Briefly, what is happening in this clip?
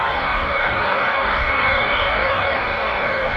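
Four TF33 turbofan engines of a Boeing E-3A Sentry running at low taxi power as it rolls slowly closer: a steady jet whine with several held high tones, growing slightly louder.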